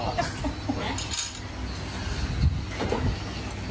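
An electric rice cooker's lid is unlatched and swung open, with a knock about two and a half seconds in. Light clinks of chopsticks and bowls come around it.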